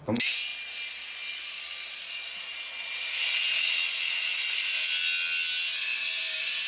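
Cordless Worx power tool cutting and scraping at tile, cement and caulk behind a toilet, a steady rasping sound with a faint high whine that gets louder about three seconds in. A short knock comes just at the start.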